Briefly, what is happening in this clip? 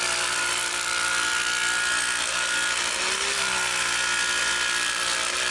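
An electric power tool working cantera stone, running steadily with a dense hiss.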